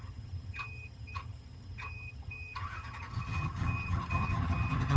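Car warning chime beeping in short, even beeps about twice a second; about three seconds in a whine comes in and the Celica Supra's 7M-GE straight-six catches and runs with a steady low rumble.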